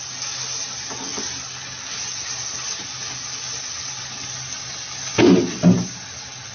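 Beef keema with onions sizzling steadily in a nonstick frying pan while a silicone spatula stirs it, the sizzle starting after a brief break near the start. About five seconds in come three loud knocks of the spatula against the pan.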